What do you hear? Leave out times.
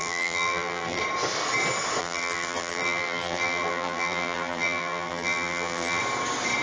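A train running past with its horn sounding and its wheels clattering over the rail joints. Steady high tones run through most of it.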